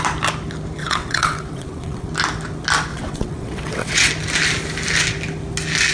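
A puppy chewing dry kibble, with irregular crunches every second or so.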